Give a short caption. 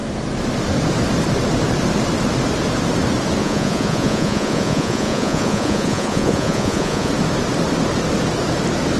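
Steady loud rush of white water pouring over a river weir and churning in the foam pile below.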